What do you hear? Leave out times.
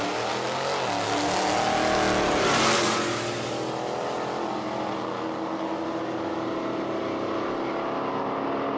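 Two Ford pickup trucks launching side by side on a drag strip at full throttle, their engines climbing in pitch through the gears.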